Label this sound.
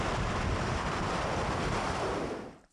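rapids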